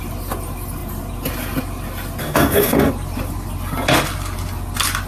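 Foam-core model box being set down on a cutting mat and handled, making about four short, sharp knocks and clatters in the second half.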